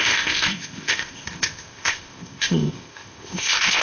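Clear plastic laminating pouch rustling and crinkling as it is handled and flexed, in uneven bursts, quieter in the middle and louder near the end.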